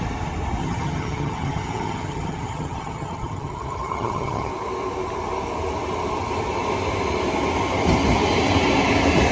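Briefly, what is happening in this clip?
NSB Class 69 electric multiple unit running along the platform and fading as it draws away, with wheel and rail noise.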